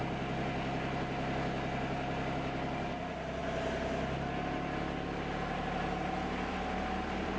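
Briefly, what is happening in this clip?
Tractor engine idling steadily.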